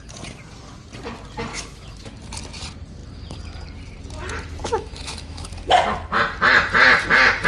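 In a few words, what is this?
animal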